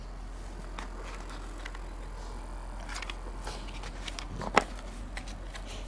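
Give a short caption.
Golden retriever chewing a dried pig ear.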